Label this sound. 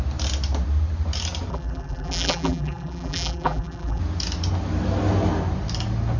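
ratchet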